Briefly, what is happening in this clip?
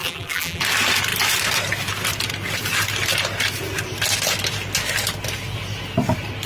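Baking paper crinkling and rustling in irregular bursts as gloved hands lift it to roll up a tray of baked potato slices and mince filling, with one soft thump late on.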